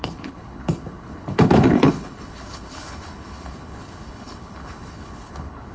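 A plastic pet carrier being handled as a racing pigeon is taken out of it: a few light clicks, then a quick run of loud knocks and rattles about one and a half seconds in.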